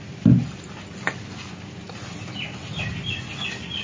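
A hand working maida flour and water into dough in a steel bowl: a low rustle with a dull thump about half a second in. Birds chirp faintly in the second half.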